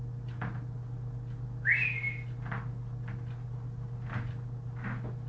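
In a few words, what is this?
parrot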